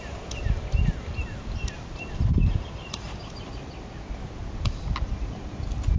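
A bird chirping repeatedly in short, high notes, with a few sharp clicks and some low thumps.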